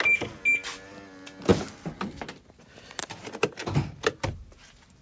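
Clicks and knocks as the driver's door of a BMW X5 E70 is opened, with two short high beeps about half a second in and a brief hum just after.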